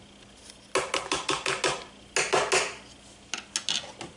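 A spoon tapping and clinking against a container in quick runs of sharp taps as cocoa powder is spooned in: a run of about seven taps about a second in, a shorter run a moment later, and fainter taps near the end.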